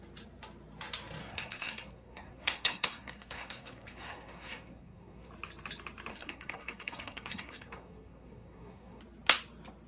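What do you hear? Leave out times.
One-handed bar clamps being squeezed shut on a wooden press mold: several bursts of rapid ratcheting clicks from the clamp triggers, with a few single sharp knocks between them.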